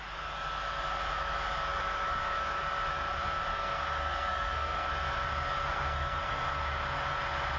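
Small handheld hair dryer running: a steady rush of blown air with a thin, steady high whine from the motor, building up over the first second and then holding level. It is drying a freshly varnished decoupage canvas.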